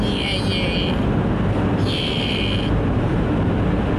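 Steady road and engine noise inside a car cruising at highway speed. A high-pitched sound comes twice over it, for about a second at the start and again about two seconds in.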